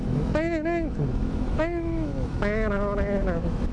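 Kawasaki Versys motorcycle engine running at steady cruise with wind rush on a helmet-mounted microphone, under a man's voice making several loud, drawn-out sung notes.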